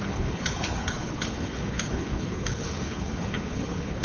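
Light, irregular clicks of a metal pick tapping and scraping a takoyaki griddle as the balls are turned, over a steady low rumble.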